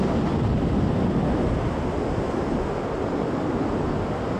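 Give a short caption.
Rough sea surf breaking and washing over rocks in a steady rush.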